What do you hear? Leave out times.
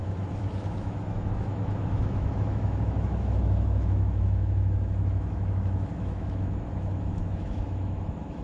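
Boat engine droning steadily at one pitch.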